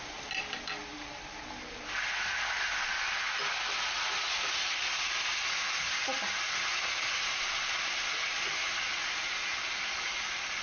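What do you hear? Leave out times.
Whole fish sizzling as they fry in hot oil with garlic in a wok.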